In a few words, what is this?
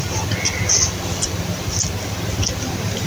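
plastic spoon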